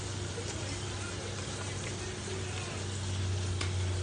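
Steady low hum under a faint hiss, with a single sharp click near the end.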